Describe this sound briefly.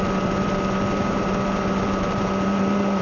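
Skywalker FPV model plane's electric motor and propeller, heard from the onboard camera, droning steadily over a hiss.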